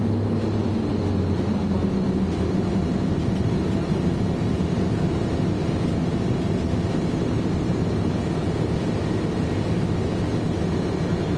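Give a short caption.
Garrett TPE331 turboprop engines of a British Aerospace Jetstream 32 running, heard from inside the cabin as a steady drone with a faint high whine.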